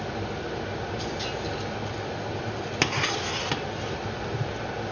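Steel colander and utensils clinking and scraping against a steel pot as parboiled rice is spooned in over the chicken, with one sharp metal clink about three seconds in followed by a brief rustle of rice. A steady low hum runs underneath.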